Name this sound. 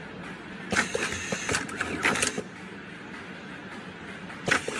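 tape wrapping machine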